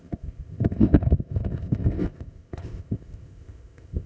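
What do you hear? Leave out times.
Scuffling, tapping and soft thumps of a kitten at play with a cat teaser toy on tatami mats.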